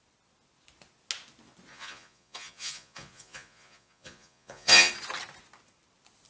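Double-sided score tape being pulled off its roll and pressed along the edges of a cardstock piece, with scattered taps, clicks and rustles of tools and paper; the loudest is a short rasp about four and a half seconds in.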